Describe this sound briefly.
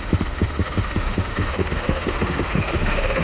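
Electric motor and two-speed gearbox of a WPL C74 RC crawler whining as it drives through snow.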